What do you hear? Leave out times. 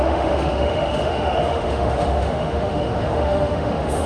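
Running noise of a Kawasaki–CRRC Qingdao Sifang CT251 metro train, heard inside the car as it travels between stations.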